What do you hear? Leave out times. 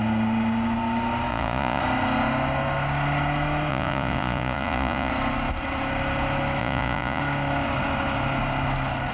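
Motorcycle engine running steadily at road speed, with wind and road noise.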